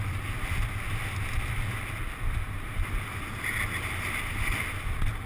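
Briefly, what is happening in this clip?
Wind rumble on an action camera's microphone as a downhill mountain bike runs down a dirt trail, with irregular knocks and rattles from the bike over the bumps.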